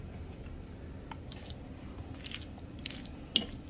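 Shredded chicken salad dressed with mayonnaise being stirred in a glass bowl: soft, irregular squishing and scraping, with one sharper tap of the utensil on the glass about three and a half seconds in.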